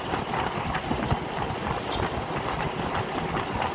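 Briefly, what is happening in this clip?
Wind buffeting the microphone over the engine and road noise of a moving Honda motor scooter in town traffic, a steady rushing sound.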